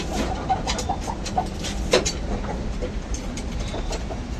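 Chickens making soft low clucks as they settle on the roost, with a few sharp taps in between; the loudest tap comes near the end.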